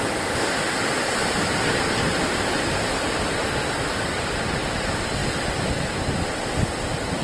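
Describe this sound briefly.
Ocean surf breaking steadily on the beach.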